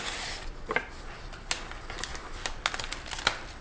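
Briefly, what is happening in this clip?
Food handling on a wooden board: scattered taps, knocks and light clatter of a utensil and a crisp crepe being folded and handled.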